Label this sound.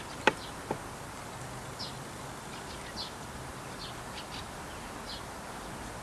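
bird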